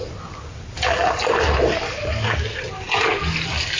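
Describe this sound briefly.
Liquid yeast poured from a glass flask into wort in a stainless steel fermenter.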